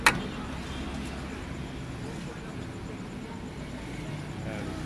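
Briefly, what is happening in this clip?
Steel ladle clinking against an aluminium serving bowl.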